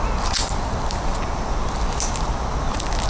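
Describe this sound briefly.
Boots stepping on stone paving scattered with dry leaves: a few sharp clicks and crunches.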